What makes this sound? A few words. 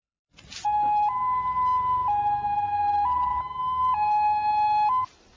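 police siren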